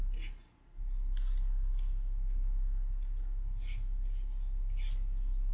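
Steady low electrical hum, cutting out briefly just under a second in, with about four sharp computer mouse clicks spread through.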